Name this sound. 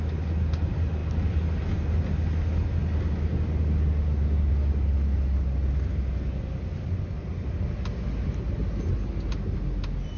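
vehicle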